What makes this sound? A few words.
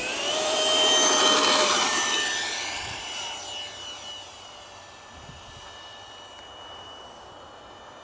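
RC jet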